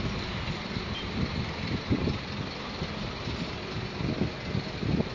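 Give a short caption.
Street traffic: vehicle engines running steadily.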